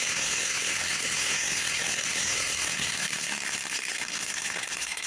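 Model Comber rotary engine running fast on compressed air: a loud, steady hiss of escaping air with very rapid, even exhaust beats. In the last couple of seconds the beats become more separate and the sound eases off before it cuts off suddenly.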